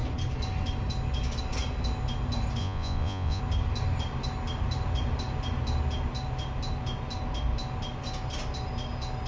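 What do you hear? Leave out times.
Diesel railcar running on the rails, a steady low rumble with a faint, evenly spaced ticking.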